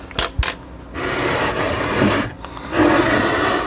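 Handling noise: two quick clicks, then two stretches of rubbing and scraping, each a second or more long, as the camera or the opened unit is moved.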